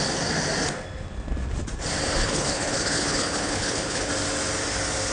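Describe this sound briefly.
Eurofine electric pressure washer running, its pump humming under the steady hiss of foam spraying from a foam-cannon bottle on the gun.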